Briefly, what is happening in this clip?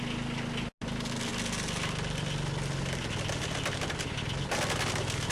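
Engine running steadily to drive the hydraulic pump of a wood shearer.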